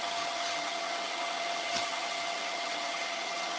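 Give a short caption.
Steady hum with several fixed tones, with faint light ticks from hands working silicone dough.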